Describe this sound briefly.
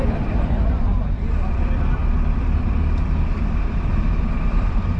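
Engine and road noise heard from inside a moving bus cabin, a steady low rumble.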